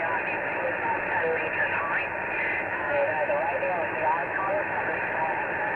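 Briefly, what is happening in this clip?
A distant station's voice received over 11-metre CB radio from England, a long-distance skip contact. It is faint under a steady hiss of band noise and comes through the radio's speaker.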